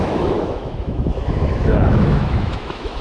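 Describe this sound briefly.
Small waves breaking and washing up a sandy beach, with wind buffeting the microphone.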